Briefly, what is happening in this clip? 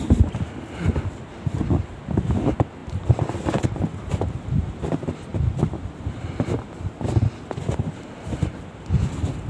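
Footsteps crunching in snow.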